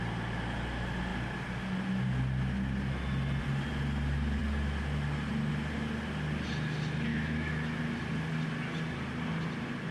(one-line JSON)
{"title": "Bournemouth train station, UK - waiting at Bmouth train station", "date": "2012-10-11 17:07:00", "latitude": "50.73", "longitude": "-1.86", "altitude": "36", "timezone": "Europe/London"}